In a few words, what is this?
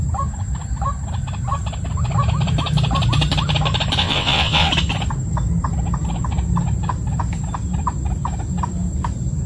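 waterhen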